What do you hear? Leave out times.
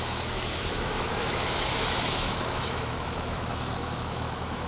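Steady low engine drone from aircraft or airport ground machinery around a parked airliner.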